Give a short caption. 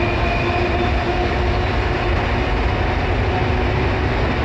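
Passenger train running, heard from inside the carriage: a steady low rumble with humming tones that slowly drift in pitch.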